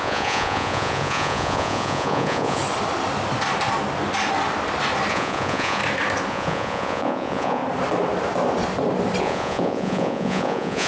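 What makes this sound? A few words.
hammer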